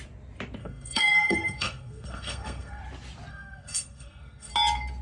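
Steel clinking and clanking as pieces of metal are handled and knocked together, with light taps between. A loud ringing clank comes about a second in, and another shortly before the end.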